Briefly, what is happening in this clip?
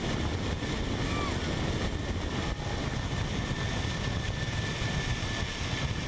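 Zipline trolley rolling fast along the steel cable, with wind rushing hard on the microphone and a faint steady high whine from the pulleys.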